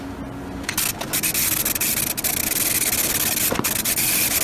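Aerosol spray can of automotive primer hissing as it coats a steel wheel. The spray starts about half a second in, with brief breaks in the hiss.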